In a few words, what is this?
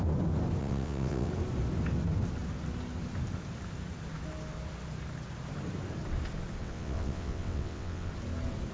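thunderstorm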